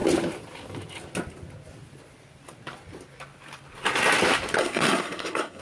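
Small plastic doll-kitchen pieces being handled and set down on a cardboard box. There are a few light clicks, then a short stretch of rattling and rustling, and a sharp clack near the end.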